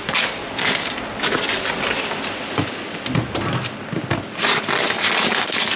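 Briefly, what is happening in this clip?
Irregular rustling and crinkling with scattered short knocks.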